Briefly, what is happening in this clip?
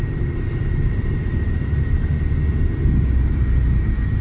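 Car driving, heard from inside the cabin: a steady low rumble of the engine and tyres on the road, with a thin steady high whine over it.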